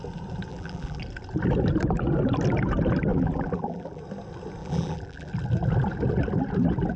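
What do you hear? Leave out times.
Scuba diver breathing underwater through a regulator.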